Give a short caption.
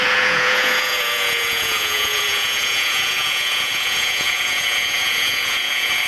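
Handheld electric angle grinder cutting grout between floor tiles: a steady, loud high whine with a grinding rasp.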